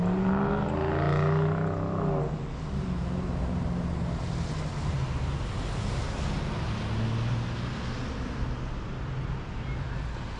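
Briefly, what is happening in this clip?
City street traffic on wet pavement: a steady rumble of passing cars and tyres.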